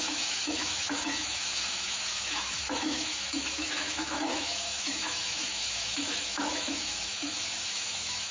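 Sliced onions, tomato and spices sizzling in hot oil in a frying pan while a steel spatula stirs them, scraping against the pan at irregular intervals.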